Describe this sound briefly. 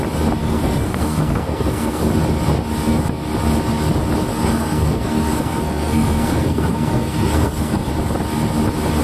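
An SJX 2470 jet boat's engine running at a steady cruise, heard from inside the cabin, with a constant rush of wind and water over it.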